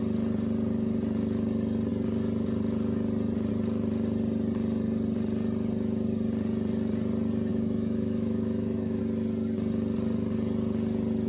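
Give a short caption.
A steady low mechanical hum of several held pitches, like a motor running without change.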